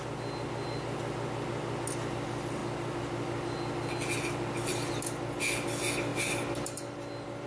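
Glassware clinking and rattling as it is handled, in a run of quick clinks about halfway through, over a steady low hum.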